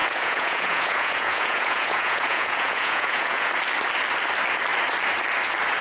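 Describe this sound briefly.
Audience applauding, a dense, steady clapping that holds at an even level throughout.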